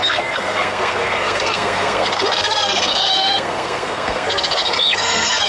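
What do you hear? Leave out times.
Ravens calling: a string of wavering, gurgling croaks and a few short rising notes.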